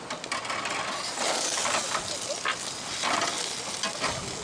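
Chicken pieces sizzling on a tabletop cassette-gas grill (Iwatani Aburiya): a steady hiss with scattered crackles and pops of fat, swelling louder a few times.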